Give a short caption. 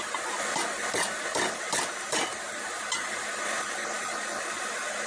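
Hand hammer striking a rebar hook laid on a section of railroad rail used as an anvil.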